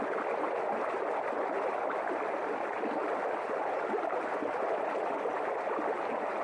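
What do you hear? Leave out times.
A small creek running steadily, a continuous babble of water over stones.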